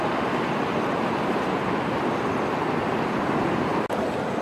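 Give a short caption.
Shallow muddy stream flowing, a steady rushing of water.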